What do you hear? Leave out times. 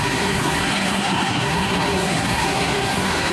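Freight cars of a mixed train rolling steadily past on steel wheels: a loud, even rumble and rattle of wheels on rail, with faint thin ringing tones over it.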